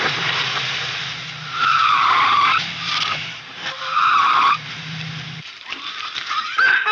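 Cadillac convertible engine running as the car pulls away, with two loud tyre squeals about two and four seconds in. The engine sound stops, and a few light clicks follow near the end.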